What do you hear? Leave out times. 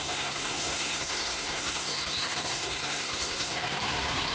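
Diesel engine running steadily, driving a portable bandsaw sawmill's blade through a log.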